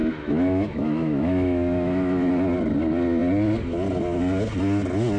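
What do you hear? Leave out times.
Dirt bike engine revving up and down again and again as the throttle is worked hard on a climb, with a few brief lulls.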